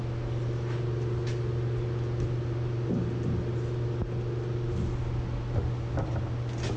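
A steady low mechanical hum, with a few sharp clicks and short squeaks as a stiff plastic liner sheet is bent and pressed against the dump truck's steel fantail.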